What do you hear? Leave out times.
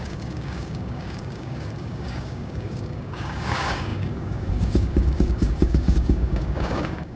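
Dry rice grains pouring from a bag into a plastic storage container: a steady hiss of falling grains.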